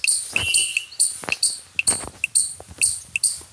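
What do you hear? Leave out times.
Typing on a Samsung smartphone's on-screen keyboard.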